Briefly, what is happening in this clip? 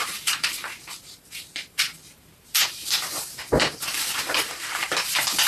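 A sheet of paper being folded and creased by hand: irregular rustles and sharp swiping scrapes, with short pauses between them.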